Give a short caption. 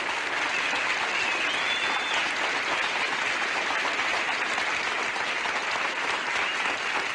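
Studio audience applauding steadily.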